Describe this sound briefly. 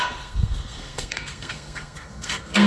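A few scattered knocks and clicks of hands handling parts.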